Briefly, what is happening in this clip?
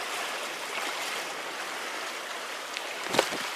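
Sea waves washing and sloshing against a concrete tetrapod breakwater, a steady wash of water.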